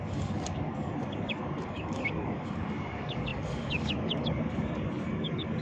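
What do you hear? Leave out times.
Young chickens peeping in short, high, falling chirps scattered throughout.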